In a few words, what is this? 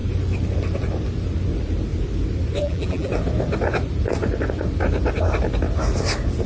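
paint marker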